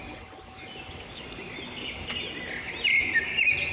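Birds chirping in the background: a string of short chirps that rise and fall in pitch, faint at first and louder about three seconds in.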